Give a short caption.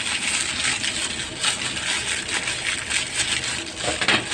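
Crinkly plastic snack wrapper crackling and rustling as it is handled and cut open with scissors.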